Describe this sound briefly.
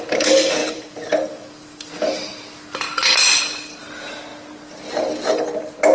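Metal parts clinking and knocking in several short, irregular clusters as a painted link bracket is worked into place on a Ferguson FE35 tractor's draft control assembly, over a steady low hum.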